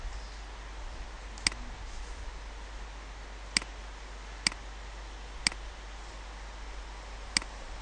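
Computer mouse button clicking: six sharp single clicks, one to two seconds apart, over a faint steady low hum.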